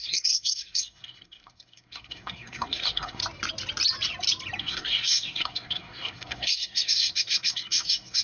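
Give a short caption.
A group of caged rosy-faced lovebirds chattering.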